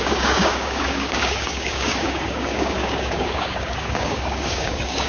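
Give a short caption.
Small waves lapping and splashing against the shoreline rocks, coming and going unevenly over a steady low hum.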